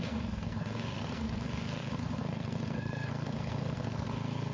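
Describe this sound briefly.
Kress engine of a small racing outrigger bangka running steadily at idle during an engine test.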